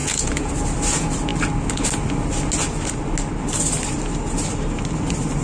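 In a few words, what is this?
plastic packaging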